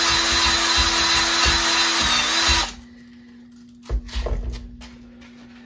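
Cordless drill spinning a small cylinder hone in the engine's bore, with a steady motor whine under the scraping of the stones, as the bore is honed to a crosshatch. The drill winds down and stops about three seconds in, followed by a couple of knocks as it is set down.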